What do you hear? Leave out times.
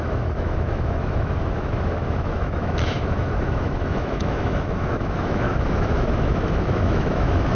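Suzuki scooter riding along a highway and picking up speed toward about 70 km/h: a steady, loud rush of wind on the microphone over engine and tyre noise, heaviest in the low end.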